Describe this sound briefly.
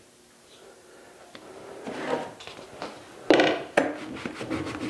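Cloth rag wiping and rubbing over the pump housing and shroud of a Makita MAC5200 air compressor that is switched off, in irregular swipes.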